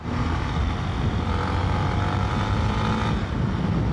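Honda XRE motorcycle's single-cylinder engine running at a steady pace while it is ridden, with wind rushing over the helmet-mounted camera. The sound cuts in abruptly just after the start.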